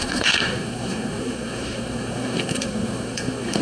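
A sharp plastic-and-metal click about half a second in, then a few faint ticks near the end, from a hard-drive tray and drive screws being handled in a PC case's drive cage, over a steady low hum.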